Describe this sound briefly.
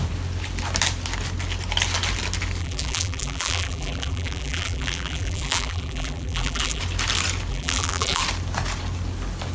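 Fresh leaf lettuce rustling and crinkling as the leaves are handled and laid on a wooden cutting board, with about five sharp crisp clicks spread through, over a steady low hum.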